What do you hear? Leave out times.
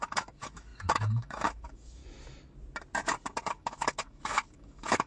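Hard plastic clicking and ticking.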